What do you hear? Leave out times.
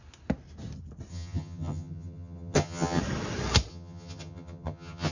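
A knife blade drawn through packing tape along the seam of a cardboard shipping box. Light clicks and taps.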